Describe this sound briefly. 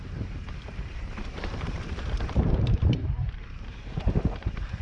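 Mountain bike rolling slowly down a tacky dirt trail, tyres on dirt and the bike rattling with occasional clicks, while wind buffets the microphone in low rumbling gusts.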